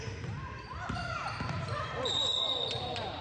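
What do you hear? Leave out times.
Basketball game on a hardwood gym floor: the ball bouncing as it is dribbled, mixed with players' and spectators' voices calling out.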